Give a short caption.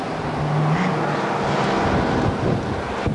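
Stock car engine running as the car laps a dirt speedway track, heard from trackside as a steady engine hum. Wind buffets the microphone in irregular thumps.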